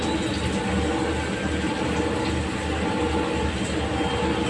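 Steady running noise of a commercial gas wok range, with an uneven low rumble and a few faint steady hum tones.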